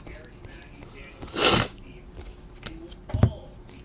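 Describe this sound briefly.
Basketball trading cards being flipped through by hand, a faint steady rustling with scattered soft clicks.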